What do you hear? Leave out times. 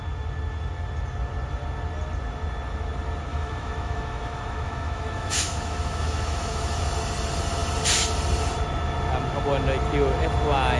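SRT QSY-class diesel-electric locomotive running at slow speed as it hauls a passenger train into the station.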